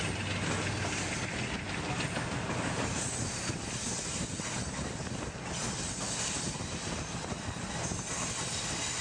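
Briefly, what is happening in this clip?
Excursion passenger train in motion, heard from aboard: a steady rumble and rattle of the car running on the rails, with a low steady drone underneath.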